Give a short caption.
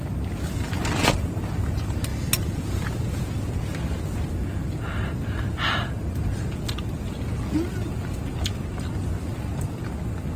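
Scattered light clicks and clinks of metal camping bowls, cups and utensils over a steady low rumble.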